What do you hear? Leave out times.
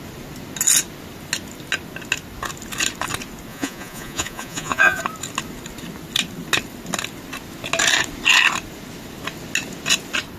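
Scattered light clinks and taps of a metal cup, plastic scoop and bowl as ingredients are measured and poured into flour for bread dough.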